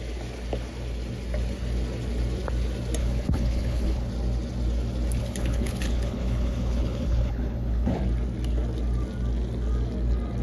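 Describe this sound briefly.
Kitchen handling noises over a steady low hum.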